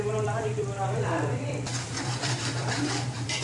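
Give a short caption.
A steel ladle stirs and scrapes chopped onion and garlic frying in a little oil in an aluminium pot, with a light sizzle: the onion and garlic are being browned to golden. A steady low hum runs underneath.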